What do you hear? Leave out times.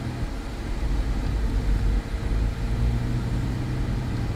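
A car heard from inside its cabin.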